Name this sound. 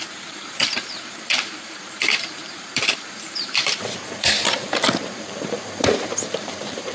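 hoe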